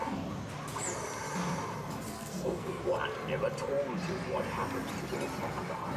Møhlenpris, Bergen, Norwegen - Bergen - science center Vilvite, movie roboter
Inside the science museum.
The sound of a facial expression control roboter, that interprets famous movie scene dialogues.
international sound scapes - topographic field recordings and social ambiences